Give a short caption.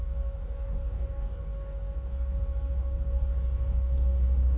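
Steady low hum with a faint steady tone above it, and a few faint clicks.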